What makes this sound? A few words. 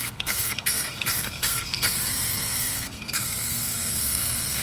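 spray paint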